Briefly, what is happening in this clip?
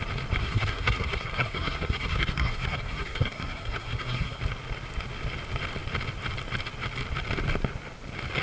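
Baitcasting reel being cranked to retrieve a lure, over a steady low rumble of wind and handling on the microphone.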